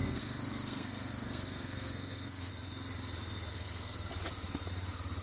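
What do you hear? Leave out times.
Motorcycle engine running while riding a bumpy dirt track.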